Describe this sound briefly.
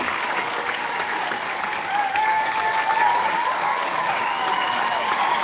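Theatre audience applauding steadily, with scattered voices whooping and cheering over the clapping.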